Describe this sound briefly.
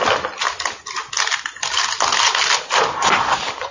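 Thin aluminium radiator fins crunching and crinkling by hand in irregular bursts, with sharp clicks between, as copper tubes are worked out of an aluminium-copper heater core.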